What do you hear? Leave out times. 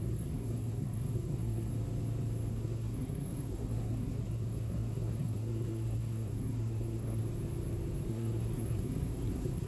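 Boat engine running steadily under way, heard at the helm, while the owner hunts a vibration that changes with the trim-tab setting.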